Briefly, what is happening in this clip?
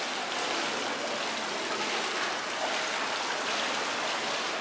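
Small tiered fountain splashing steadily into its basin.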